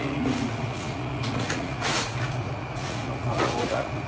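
Items being rummaged through and handled, with a few short scrapes and rustles, over a steady low hum.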